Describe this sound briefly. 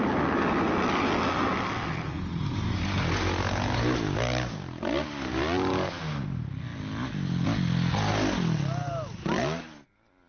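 Several motocross dirt bikes revving hard together, engines rising and falling in pitch over one another.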